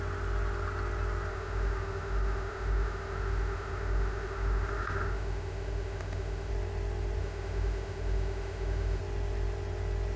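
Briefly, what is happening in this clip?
Steady low electrical hum and hiss of the recording's background noise.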